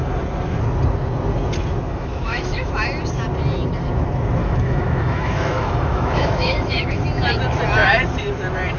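Steady low road and engine rumble inside a moving car, with indistinct talking over it; the sound cuts off suddenly just before the end.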